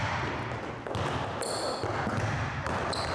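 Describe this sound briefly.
Basketball bouncing on a hardwood gym floor.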